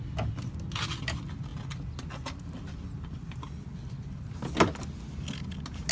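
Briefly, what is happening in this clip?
Scattered light clicks and clinks of small parts being handled while searching for a drain-plug washer.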